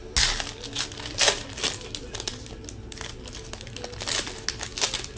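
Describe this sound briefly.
Crinkling, rustling and tearing of trading-card pack wrappers and box packaging handled by hand, as a 2014 Bowman Sterling football card pack is taken out and opened.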